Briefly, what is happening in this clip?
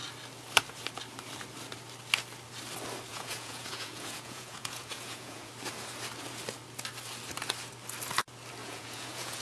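Cloth rustling and small scattered clicks and taps as a small sewn fabric parka is handled and fitted onto a plush toy bear, over a faint steady low hum.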